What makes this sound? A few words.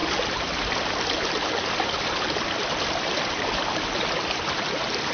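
stream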